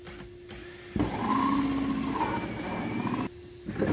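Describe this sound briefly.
Cordless drill with a 4-inch hole saw cutting into the wall of a plastic sump basin: a few knocks as it is positioned.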